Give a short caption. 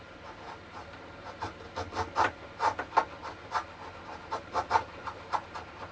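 Hand chisel paring cherry wood: short, sharp cutting clicks and scrapes in irregular clusters, with pauses between strokes.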